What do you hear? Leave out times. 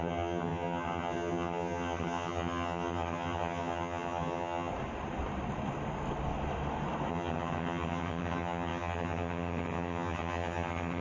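Model train running on the layout's track: a steady rumble of the locomotive's motor and the wheels passing along the rails.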